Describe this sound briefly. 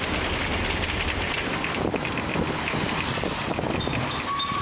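A moving road vehicle, heard from inside: a steady rumble of engine and tyre noise.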